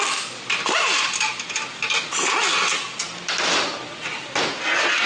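Matco impact wrench running in several short bursts, its pitch rising and falling, as it spins out the bolts of an automatic transmission's oil pan.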